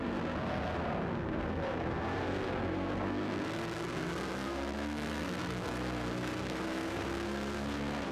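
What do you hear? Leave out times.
A 250 cc motocross bike's engine, heard close up from on board, revving hard and easing off over and over as the rider accelerates, shifts and brakes around the track. It is very loud, with wind rush over it.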